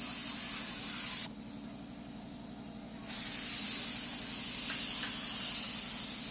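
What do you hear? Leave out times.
Air-fed paint spray gun spraying a car door in two long passes, each starting and stopping abruptly.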